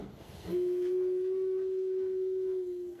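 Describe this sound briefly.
The 1875 Baldwin 4-4-0 steam locomotive Inyo under way, its beats and clatter heard from the cab.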